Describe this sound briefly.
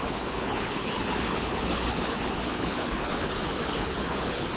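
Jet fountain splashing steadily into its basin: a constant rush of falling water with a bright hiss of spray.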